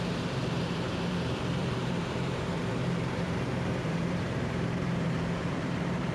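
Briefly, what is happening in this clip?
Petrol-engine inflator fans running steadily, blowing air into hot-air balloon envelopes during cold inflation: a constant engine drone under a broad rush of air.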